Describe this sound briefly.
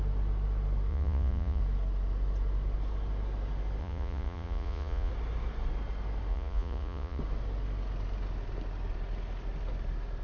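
Off-road truck engines running at low speed on a snowy trail.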